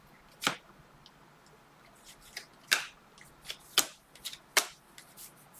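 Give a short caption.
Stack of Bowman baseball cards being flipped through by hand, each card snapping off the stack with a short, sharp click. There are about a dozen clicks at uneven spacing, some louder than others.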